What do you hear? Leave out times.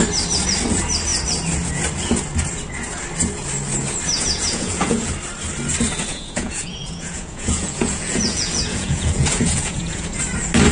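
Small birds chirping repeatedly in short bursts.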